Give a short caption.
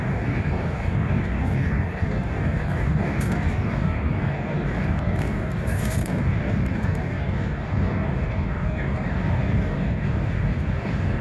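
Freight train of loaded coal hopper cars rolling across a steel girder bridge.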